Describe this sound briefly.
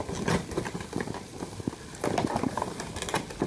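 Fingers picking and scratching at the edge of a cardboard webcam box to open it: faint scrapes with a few light taps and clicks scattered through.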